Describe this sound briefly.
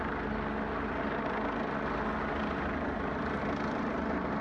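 Agusta A109E twin-turbine helicopter approaching to land, its rotor beating rapidly over the steady engine noise. The sound grows gradually louder as it descends closer.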